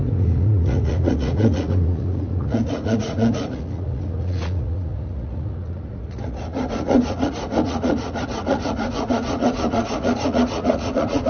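A new hand pruning saw with coarse teeth cutting through a thin tree branch in fast back-and-forth strokes. The strokes pause briefly near the middle, then resume at a steady quick pace.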